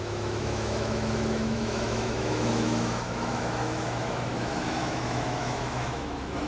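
A motor vehicle's engine running nearby with a steady low hum. It grows louder to a peak about three seconds in, then eases off.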